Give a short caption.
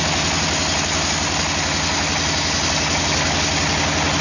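Band sawmill running steadily, its blade cutting lengthwise through a red-timber log.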